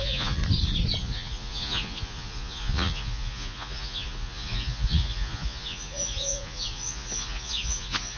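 Small songbirds singing, mostly quick high chirps repeated in rapid runs, over a low rumble with a few soft thumps.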